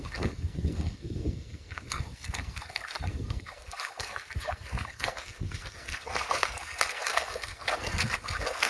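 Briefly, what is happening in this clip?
Golden retriever pawing and digging in a shallow muddy puddle, its paws churning the water in a steady run of splashes and sloshes.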